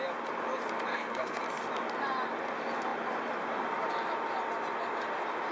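Steady aircraft cabin noise in flight: an even, unbroken rush of engine and airflow sound with a faint steady hum.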